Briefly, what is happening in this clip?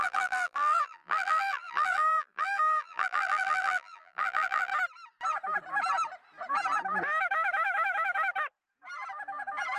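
Many wild geese calling together, a dense chorus of honks and yelps with wavering pitch. The calling breaks off abruptly several times and starts again.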